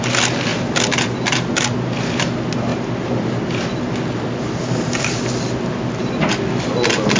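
Camera shutters clicking in quick bursts of several shots at a time, with a steady low hum underneath.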